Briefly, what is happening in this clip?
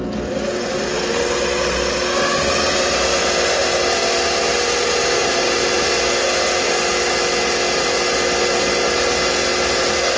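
King Canada 7x12 variable-speed mini metal lathe: a few clicks.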